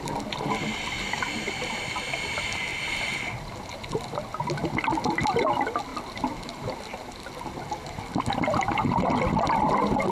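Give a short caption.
Scuba diver breathing through a regulator underwater.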